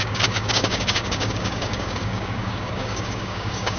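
Bearded dragon munching chopped greens: quick, crisp clicks of chewing, thickest in the first second and again shortly before the end, over a steady low hum.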